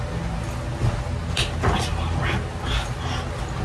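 A single sharp click or snap about one and a half seconds in, followed by a few softer clicks and faint rustling over low room noise.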